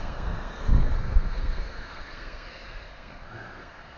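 Wind buffeting the camera microphone in gusts, loudest about a second in and dying down after that.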